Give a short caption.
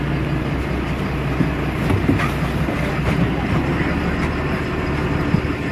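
Sportfishing boat's engines running with a steady low drone, over water rushing and splashing against the hull, with a few short splashes or knocks.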